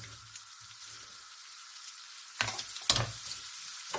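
Sliced wurstel sizzling as they fry in hot oil in a pan, tipped in from a wooden board and stirred with a wooden spoon. Two sharp knocks of wood against the pan, about half a second apart, come a little past halfway.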